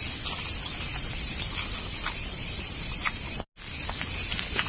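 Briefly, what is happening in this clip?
Crickets chirping in a steady, continuous high trill, with faint scattered clicks of a spoon against a metal pan.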